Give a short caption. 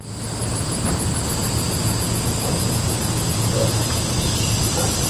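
Steady insect chorus outdoors: several high, even trills, one of them pulsing rapidly, over a faint low hum.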